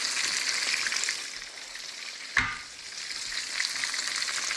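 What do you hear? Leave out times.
Battered striped bass pieces shallow-frying in hot oil in a frying pan: a steady crackling sizzle.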